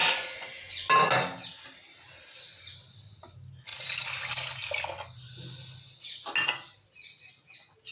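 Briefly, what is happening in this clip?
Water poured from a steel bowl onto rice in a pressure cooker, in several separate splashing pours, with a few clinks of steel on steel.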